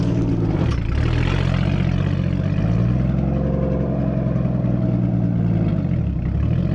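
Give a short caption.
Nissan 240SX's swapped RB20DET turbocharged 2.0-litre straight-six running at low revs while crawling over a rocky trail, the engine note dipping and rising with the throttle several times.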